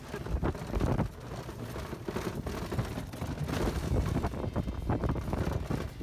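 Loud, uneven wind buffeting the microphone of a phone held in a moving golf cart, mixed with the cart's running and rattle over rough dirt and grass.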